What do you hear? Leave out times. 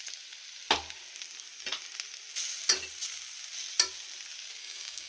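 Brinjal and spice-powder mixture sizzling in a pressure cooker pan while cooked rice is added and stirred in.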